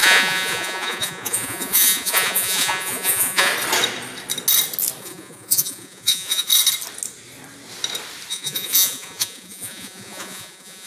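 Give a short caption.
Coins clinking and dropping through the metal slot of an offering box: a string of sharp, irregularly spaced metallic clicks and chinks.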